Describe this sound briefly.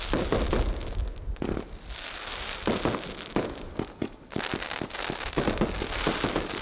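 China Red 'Bulldozer' 115-shot fireworks cake firing.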